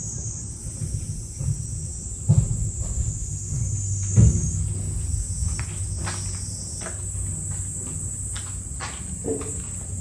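Insects buzzing in a steady high drone over a low background rumble, with a few dull thumps, the loudest about two and a half and four and a half seconds in.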